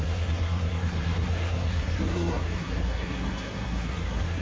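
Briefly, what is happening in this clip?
Steady low rumble and noise of a large open construction site, with heavy machinery present.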